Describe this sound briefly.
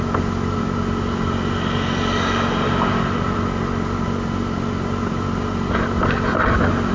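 Motorcycle engine running steadily at low revs, faint, while the bike creeps along in slow traffic.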